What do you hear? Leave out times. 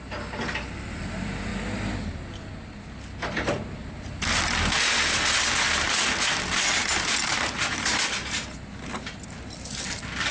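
Steel tie-down chains rattling and clinking against the trailer deck and reel as lever chain binders are released and the chains pulled loose, in several stretches of jingling handling with scattered clanks.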